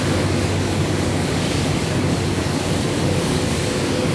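Vertical multistage high-pressure water pump running: a steady electric-motor hum under an even rushing noise.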